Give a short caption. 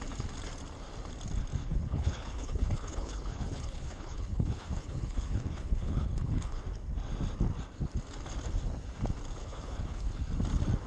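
Wind buffeting the microphone of a camera riding on a mountain bike descending a dirt trail. Gusts swell and ease throughout, with tyre noise on the dirt and short knocks as the bike goes over bumps.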